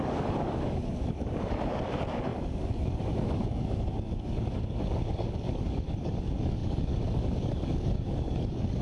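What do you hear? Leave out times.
Bass boat running across the lake under outboard power: steady wind noise on the microphone over the engine and rushing water.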